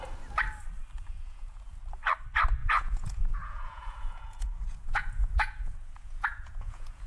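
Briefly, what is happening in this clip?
Wild turkeys gobbling from the roost.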